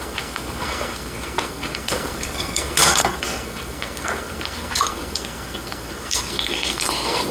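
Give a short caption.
Metal spoons and chopsticks clinking and scraping against ceramic bowls and dishes while eating, in scattered separate clicks.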